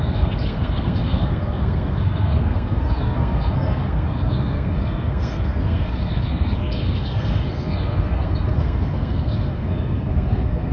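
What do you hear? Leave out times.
Small birds chirping in short bursts over a steady low rumble of street ambience, with a faint steady hum underneath.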